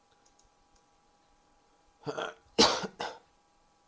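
A person coughing three times in quick succession, starting a little past two seconds in, the middle cough the loudest.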